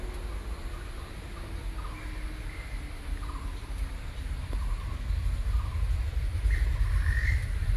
Xizhi, New Taipei City - Nature sounds
New Taipei City, Taiwan, 16 July 2012, ~08:00